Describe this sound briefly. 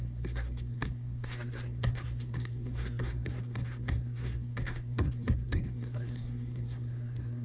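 Pen writing on a sheet of paper: faint, irregular scratching strokes, over a steady low hum.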